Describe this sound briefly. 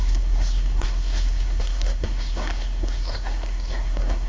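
A hand garden tool digging and scraping in soil as holes are worked for fence stakes, with scattered sharp knocks and clicks. Short high chirps, like birds, come through, and a steady low hum runs underneath.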